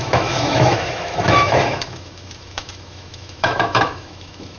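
Ground turkey sizzling in a nonstick skillet as the pan is shifted on the stovetop, with several sharp metal clanks of cookware in the first two seconds. The sizzle then dies down, and two more clanks of pots come a little before the end.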